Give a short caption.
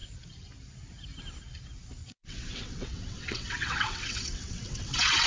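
Water trickling and splashing as a mug of lake water is poured over a child standing in shallow water.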